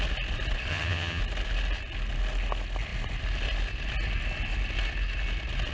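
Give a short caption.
Harley motorcycle riding at highway speed: wind rumbling steadily over the camera microphone, with engine and road noise underneath.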